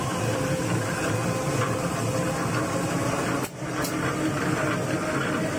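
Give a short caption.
N-fold hand towel paper folding machine running: a steady mechanical din from its belt-driven pulleys and rollers.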